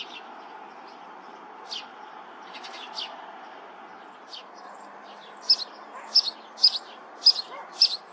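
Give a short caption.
Small songbirds chirping: a steady scatter of short, sharp, downward-sliding chirps.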